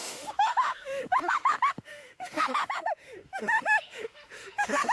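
A mouthful of water spat out in a short spray, then several bursts of high-pitched laughter and shrieking.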